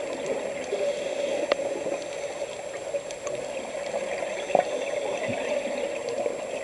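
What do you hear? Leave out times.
Underwater sound through a camera housing.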